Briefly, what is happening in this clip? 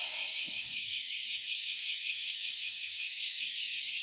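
Summer cicadas singing in a loud chorus, a dense high buzz with a rapid, even pulsing.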